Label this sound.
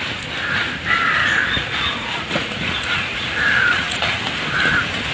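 crow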